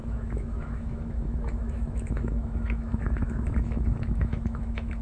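A Norwegian Forest Cat eating wet cat food: a run of quick, irregular chewing and mouth clicks.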